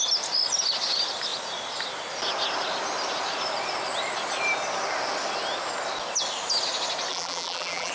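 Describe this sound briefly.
Outdoor ambience.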